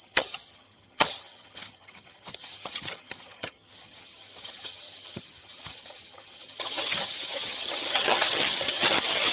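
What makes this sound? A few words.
chopping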